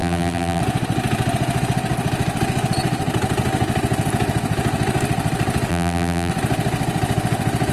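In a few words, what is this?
tractor engine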